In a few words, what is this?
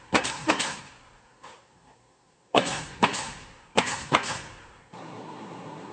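nail gun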